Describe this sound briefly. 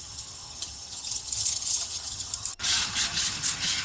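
Thin plastic lid being pressed on and peeled off a small sauce cup in a foam takeaway box.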